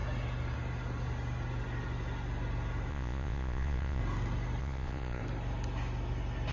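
Steady low rumble of a 2016 Mercedes-Benz GLC 300's 2.0-litre turbocharged four-cylinder idling, heard from inside the cabin. There is one faint click near the end.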